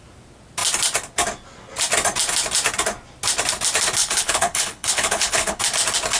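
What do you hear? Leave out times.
1949 Moskva Model 2 portable typewriter being typed on: runs of rapid keystrokes, type bars snapping against the platen, broken by short pauses.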